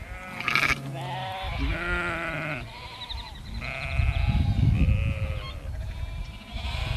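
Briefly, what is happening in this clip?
Sheep and lambs bleating over and over, many separate calls, some overlapping, several with a wavering quaver.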